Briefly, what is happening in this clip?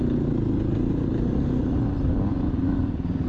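ATV engine running hard on a dirt track, heard from a camera mounted on the quad, its pitch rising and falling as the rider revs and eases off.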